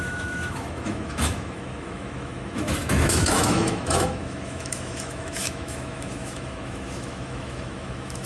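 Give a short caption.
Royal Vendors Model 8000 can vending machine taking a dollar bill.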